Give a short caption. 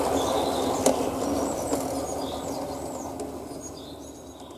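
Bachmann G-scale Peter Witt model streetcar running on garden railway track.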